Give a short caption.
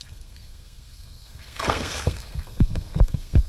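Water splashing and sloshing around a fishing kayak in several short swishes.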